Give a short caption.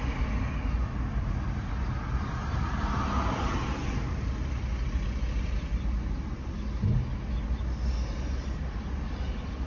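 Car driving through city streets: steady road and engine noise.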